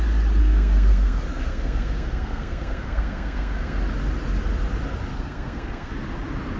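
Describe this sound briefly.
Road traffic on the street beside the pavement.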